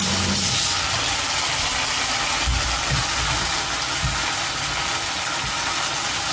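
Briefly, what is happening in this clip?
Sliced onions frying in hot oil in a steel kadai on a gas stove, a steady sizzle, the onions now golden brown.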